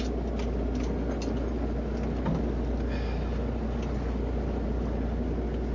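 Boat engine running steadily with a low drone, with a few light knocks and rattles in the first second and a half.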